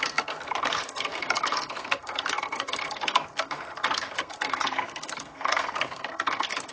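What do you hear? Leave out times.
Wooden marble machine running: glass marbles click and clatter as they climb a wooden spiral screw lift, roll along wooden tracks and drop into a wooden bowl, in a dense, unbroken stream of small clicks.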